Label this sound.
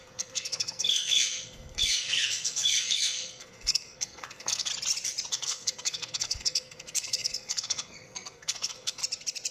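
budgie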